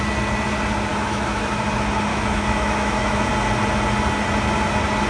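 WDS-620 BGA rework station running, its fans and hot-air heater blowing: a steady hum with a few faint steady whining tones.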